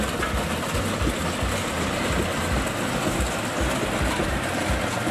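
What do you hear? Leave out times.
Yanmar rice combine harvester running steadily while harvesting, its engine noise mixed with the whir and rattle of its belt-driven cutting and threshing machinery.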